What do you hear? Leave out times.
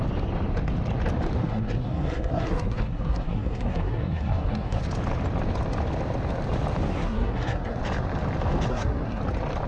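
Wind buffeting a camera microphone on a moving Citycoco 1000 W electric scooter, with frequent small knocks and rattles as it rolls over the paving.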